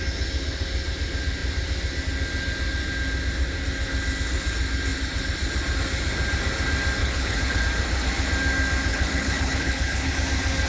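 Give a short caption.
Amtrak Heartland Flyer passenger train running.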